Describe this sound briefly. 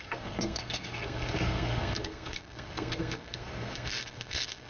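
Ratchet wrench with a 10 mm socket being swung back and forth, its pawl clicking in runs of quick clicks as it tightens the nuts holding an ignition coil to its mounting bracket.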